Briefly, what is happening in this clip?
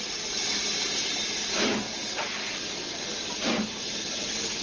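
British Railways Standard Class 9F 2-10-0 steam locomotive No. 92220 Evening Star with a steady hiss of escaping steam.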